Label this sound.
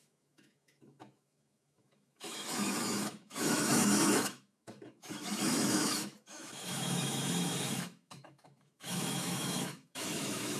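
power drill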